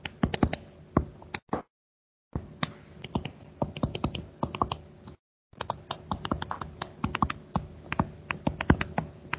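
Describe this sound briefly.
Stylus tapping and scratching on a touchscreen while equations are handwritten: a quick, irregular run of light clicks, broken by a few short pauses.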